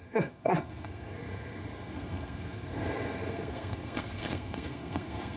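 Two short breath sounds near the start, then faint handling of a credit-card-sized lockpick tool, with a couple of light clicks, over low room noise.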